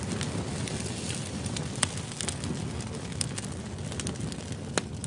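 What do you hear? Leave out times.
Open fire burning, a steady low rush with frequent sharp crackles and pops.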